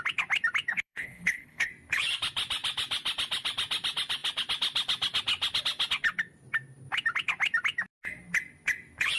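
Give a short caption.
Yellow-vented bulbul (trucukan) singing.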